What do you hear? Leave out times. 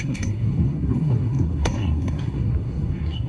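Scattered small clicks and taps of a plastic door projector light and its wire being handled and pushed into a hole drilled in a car door panel, over a steady low rumble.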